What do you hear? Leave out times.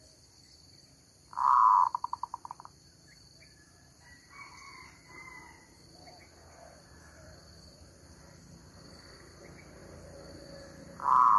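Zebra dove cooing.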